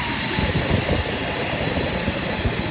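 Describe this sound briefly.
Airbus A380's four turbofan engines running at taxi power as the airliner rolls past: a steady jet roar with a thin high turbine whine over it.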